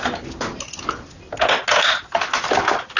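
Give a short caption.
A cordless drill/driver runs in several short bursts, driving screws to fasten the motor housing back onto a DeWalt miter saw. Between the bursts, parts click and knock as they are handled and fitted.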